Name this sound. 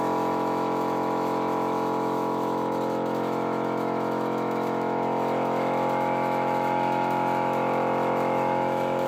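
vibration source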